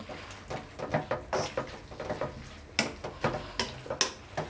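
Spatula scraping and tapping against a wok while stir-frying vegetables, a run of irregular scrapes with a few sharper knocks about three and four seconds in.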